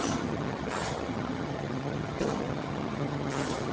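Small metal engine parts clinking against each other as they are handled, four separate clinks with the third the loudest, over a steady low hum.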